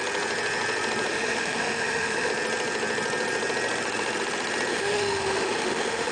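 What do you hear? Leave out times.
Electric Singer 99K sewing machine running steadily and stitching through denim, its motor hum mixed with the rapid chatter of the needle bar.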